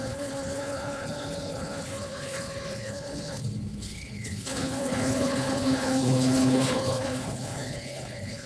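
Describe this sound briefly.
A bee buzzing in flight around flowers.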